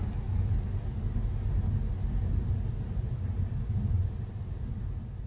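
Steady low road rumble of a car driving through a highway tunnel, heard from inside the car.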